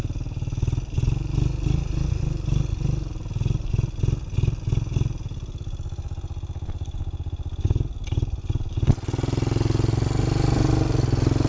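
A four-wheeler ATV's engine running while riding over a rough trail, its sound pulsing unevenly. About eight and a half seconds in it changes abruptly to a steadier, louder running noise.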